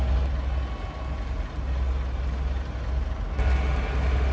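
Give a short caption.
Low, steady rumble of a heritage diesel multiple unit's engine, first heard on board as it moves.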